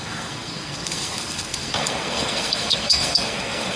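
Forest background with a quick run of four or five short, high-pitched bird chirps a little under three seconds in.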